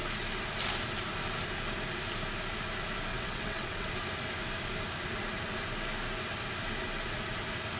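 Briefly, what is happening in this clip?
A steady mechanical hum with a few light clicks of a fork and spatula against a frying pan as a tortilla is filled and cooked.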